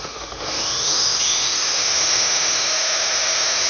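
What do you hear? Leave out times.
An angle grinder and an electric drill running together.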